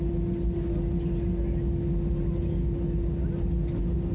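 Airbus A320 cabin while taxiing: the CFM International engines running at low taxi thrust give a steady low rumble with a constant hum.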